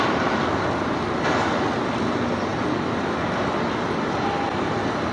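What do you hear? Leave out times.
Steady outdoor din of a large construction site mixed with traffic, broken by a few sharp knocks.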